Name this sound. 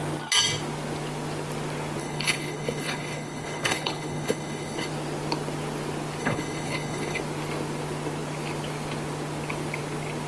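toast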